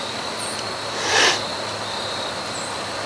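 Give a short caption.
Steady high-pitched insect drone, like crickets.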